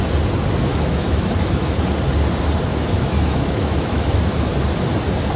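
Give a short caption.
Steady outdoor rushing noise: an even hiss with a heavier low rumble, unchanging throughout, with no distinct knocks or clicks.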